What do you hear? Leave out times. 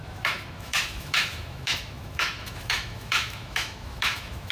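Wooden Krabi-Krabong practice swords clacking together in a sparring exchange.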